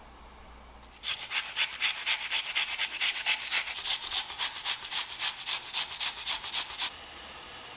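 Food rasped on a handheld stainless-steel grater, in quick even back-and-forth strokes, about three a second. It starts about a second in and stops about a second before the end.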